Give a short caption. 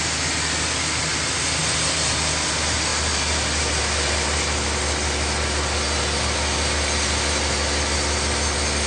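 Large bandsaw sawmill machinery running steadily.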